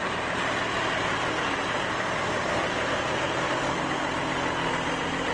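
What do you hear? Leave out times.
Mercedes-Benz Actros 4146 dump truck's V8 diesel engine running steadily at low revs, idling and moving off slowly, with the engine note shifting a few times.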